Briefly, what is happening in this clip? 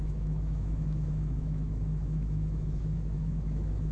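Fishing boat's motor running steadily at trolling speed, a low even drone with the rush of water and air around the hull.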